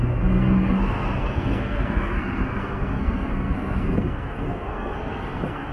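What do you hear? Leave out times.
City street traffic.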